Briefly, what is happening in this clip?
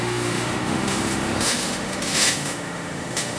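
Backpack brush cutter's small engine running at cutting speed, its pitch wavering up and down as the cutting head swings through grass and weeds, with many sharp ticks and snaps as it strikes vegetation.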